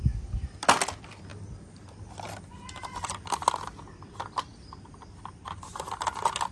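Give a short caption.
Plastic toy vehicles clicking and clattering as they are handled and set down.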